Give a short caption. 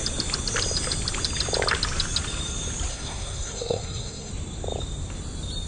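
Night forest-and-pond nature ambience.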